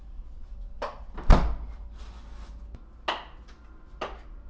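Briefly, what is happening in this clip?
About five sharp knocks of tableware being set down on a table.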